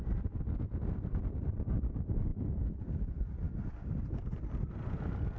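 Wind rushing over the microphone, with road noise from a scooter riding along at a steady pace.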